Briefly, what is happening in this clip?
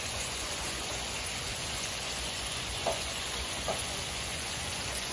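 Steady rain falling, a continuous even hiss, with a few brief faint drips or taps standing out now and then.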